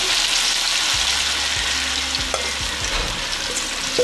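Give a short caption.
Cubed potatoes sizzling as they are dropped into hot vegetable oil in a cast iron skillet, with a wooden spoon knocking against the pan now and then.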